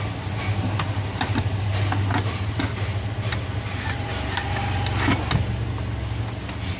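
Scattered light clicks and taps as a hand handles a Kyocera FS-6525MFP photocopier drum unit and its drum, over a steady low hum.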